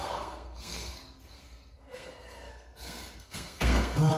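A man breathing hard, with forceful exhales about once a second during push-ups. Near the end comes a sudden loud thump, followed by a short grunting breath as he gets up off the mat.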